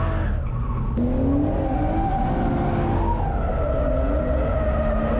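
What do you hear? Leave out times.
BMW E30's M50B25 non-VANOS straight-six engine revving hard, its pitch rising and falling with the throttle and dropping sharply a few times, heard from inside the car. Tyres squeal as the car drifts.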